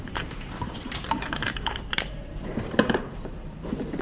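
Light clicks, taps and knocks of small objects being handled and set down, scattered irregularly, with a sharper click right at the start.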